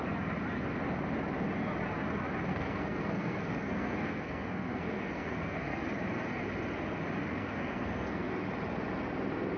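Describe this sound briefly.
Marine MV-22 Osprey tiltrotor flying overhead with its nacelles tilted up in helicopter mode.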